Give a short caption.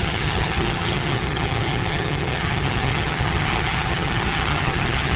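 Steady wind rush and road noise on a camera mounted on a road bike riding at about 24 mph in a race pack.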